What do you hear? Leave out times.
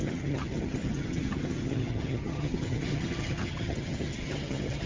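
Freight train of steel-coil flat wagons and tank wagons running past at speed on the adjacent track, its wheels clacking over the rail joints over a steady rumble.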